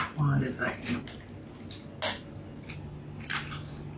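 A spoon mixing and scooping a creamy fruit-and-macaroni chaat in a bowl, with soft wet squishing and a few sharp clicks of the spoon against the bowl.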